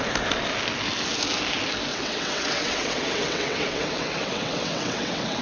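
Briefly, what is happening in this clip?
Running noise of an N gauge model train, heard from a camera car riding on it: a steady rushing rumble of wheels on the rails.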